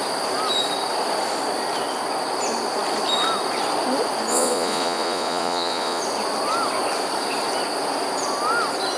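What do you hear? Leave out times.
Birds calling.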